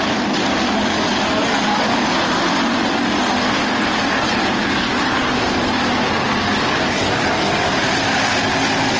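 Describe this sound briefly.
Factory stock dirt-track race cars' engines running together as the pack laps the oval, a steady, unbroken engine drone.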